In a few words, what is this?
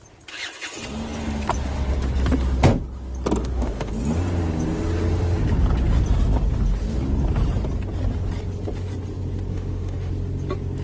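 car engine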